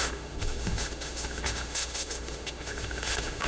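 A stack of 1989 Bowman baseball cards being thumbed through by hand: a few short, soft flicks and slides of card edges against each other, scattered irregularly.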